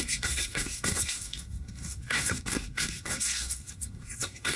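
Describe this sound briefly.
A deck of tarot cards being shuffled by hand.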